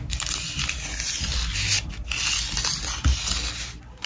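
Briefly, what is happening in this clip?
Foil trading-card pack wrappers crinkling and rustling as the packs are shuffled in the hand and laid down one by one on a table, with scattered light taps.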